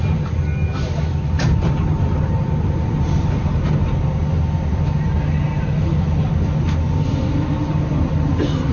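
Interior noise of an Alstom NS-93 rubber-tyred metro car: a steady low rumble and hum with a constant high whine over it. A sharp knock about one and a half seconds in.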